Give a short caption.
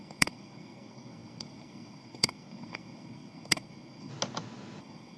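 A few single clicks at a computer, the sound of clicking and pressing keys while entering a terminal command.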